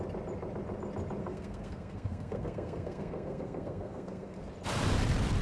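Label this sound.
vehicle engine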